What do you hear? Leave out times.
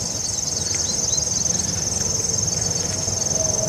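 Steady high-pitched chorus of insects, with a faint low rumble underneath.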